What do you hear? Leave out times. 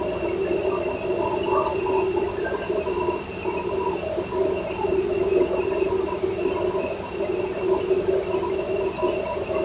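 Steady drone of a car ferry's engines heard from the vehicle deck, a low hum with several held tones.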